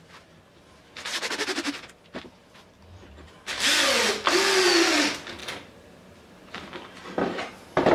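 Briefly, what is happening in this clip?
Cordless drill driving a screw into a solid-wood block in two runs.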